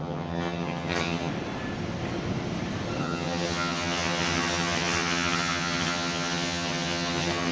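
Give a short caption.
Rotary wagon tippler turning a loaded coal wagon over.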